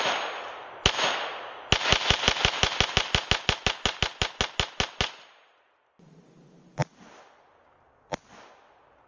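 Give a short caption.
FN PS90 5.7x28mm semi-automatic bullpup carbine fired as fast as the trigger can be pulled to empty the magazine.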